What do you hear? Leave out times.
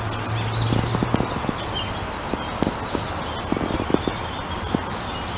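Outdoor ambience of small birds chirping over a steady background hiss.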